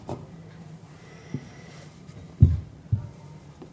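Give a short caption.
Aluminium cake pan knocking and clinking against a glass cake stand as a hot cake is turned out onto it.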